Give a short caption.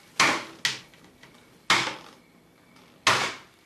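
Electric typewriter keys pressed one at a time: five separate sharp clacks at uneven intervals.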